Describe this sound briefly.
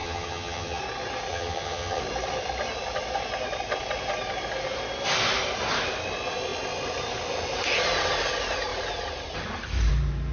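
Electric drill spinning a wooden bat blank as a makeshift lathe, its motor giving a steady hum.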